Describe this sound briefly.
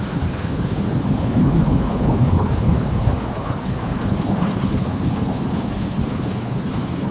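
Steady, high-pitched chorus of insects singing, with a few faint clicks and rustles near the phone.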